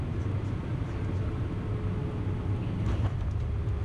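Cabin noise inside an Airbus A319 just above the runway before touchdown: a steady, loud low rumble of airflow and jet engines with a faint steady tone, and a single brief click about three seconds in.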